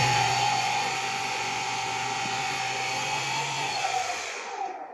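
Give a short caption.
Skyshark Lightning 25 brushless motor spinning an EP 1170 (11x7) propeller in a ground run.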